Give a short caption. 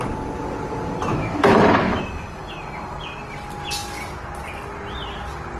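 Power sliding door and VMI Northstar in-floor wheelchair ramp of a 2014 Toyota Sienna operating.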